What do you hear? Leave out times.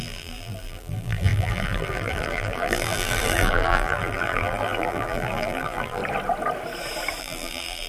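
Scuba diver breathing through a regulator underwater: a short hiss on each inhale.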